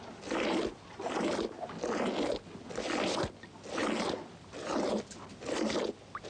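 Cow being milked by hand: milk streams hissing into a pail in a steady rhythm, a little more than one squirt a second.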